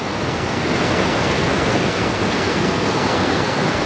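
River rapids rushing over large boulders: a steady noise of white water that grows a little louder about a second in.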